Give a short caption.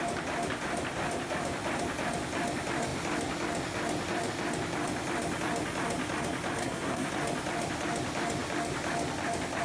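Horizon AFC-566AKT paper folding machine running, feeding and folding sheets with a rapid, steady mechanical clatter.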